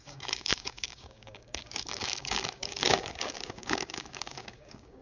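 A foil trading-card pack wrapper crinkling and tearing as it is ripped open by hand, a run of crackly rustles and snaps that dies away near the end.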